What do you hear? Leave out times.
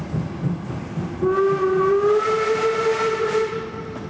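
A DB class 64 two-cylinder steam tank locomotive pulling away from a stand.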